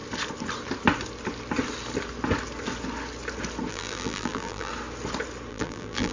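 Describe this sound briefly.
Silicone spatula stirring and scraping thick cooked hot-process soap in a crock pot, giving irregular soft wet squelches and clicks, over a steady low hum. The stirring works hard shea and mango butter superfats into the hot soap so they melt.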